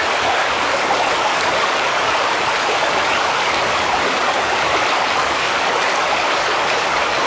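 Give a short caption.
Shallow brook rippling over stones, a steady, even rush of water with no breaks.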